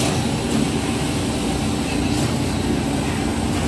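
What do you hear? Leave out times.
Putzmeister truck-mounted concrete boom pump running steadily while pumping concrete, its diesel engine working under load.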